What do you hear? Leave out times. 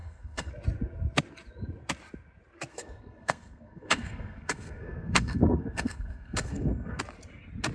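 Spade blade chopping repeatedly into stony soil at the bottom of a planting hole, loosening it.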